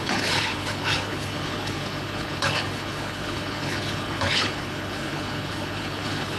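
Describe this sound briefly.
Metal fork scraping and knocking against a non-stick frying pan while stirring a cream sauce.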